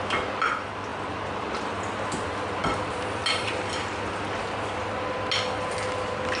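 Hands rubbing seasoning into raw meat chops in a ceramic bowl, with a handful of sharp clinks and knocks against the bowl, the loudest about half a second in, over a steady low hum.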